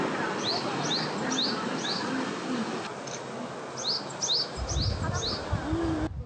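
A small songbird repeating short, quick chirps, about two a second, in two runs of four or five, over a steady outdoor hush. A low rumble comes in about four and a half seconds in, and the sound changes abruptly near the end.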